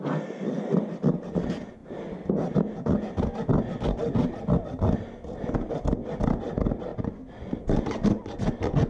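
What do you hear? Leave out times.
A farrier's steel hoof rasp filing a horse's hoof wall in rapid back-and-forth strokes. The strokes run on with only brief let-ups, as the hoof is dressed back and the toe rolled for breakover.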